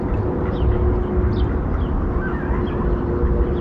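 Riverside outdoor ambience: small birds chirping briefly now and then, high-pitched, over a steady low rumble and a faint steady hum.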